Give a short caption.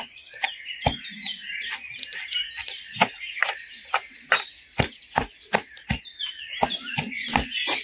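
Small birds chirping and singing throughout.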